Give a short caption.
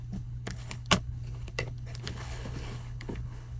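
Hard plastic ink pad cases and stamping supplies being handled and set down on a craft desk.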